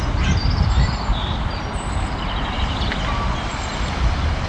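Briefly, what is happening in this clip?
Town ambience: a steady low rumble of traffic, with a few faint, short high chirps now and then.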